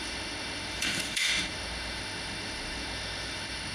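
Two sharp clacks of hand tools and walkie-talkie parts being handled and set down on a wooden workboard, about a second and one and a half seconds in, the second louder with a brief ring, over a faint steady hum.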